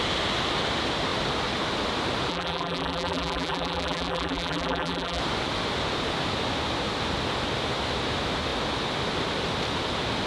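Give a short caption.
Steady rushing of falling water from a garden waterfall and stream, an even hiss with no breaks.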